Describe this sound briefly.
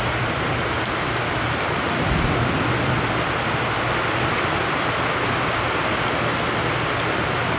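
Steady heavy rain falling on puddled ground.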